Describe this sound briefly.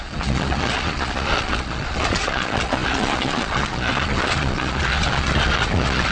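Mountain bike running down a rough dirt trail: tyres crunching over dirt and loose stones, the bike rattling over the bumps, and wind rumbling on the microphone.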